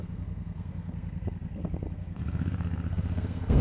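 Motorcycle engine idling with a steady, even pulse, then picking up as the bike moves off. Near the end, wind noise on the helmet-mounted microphone rises sharply.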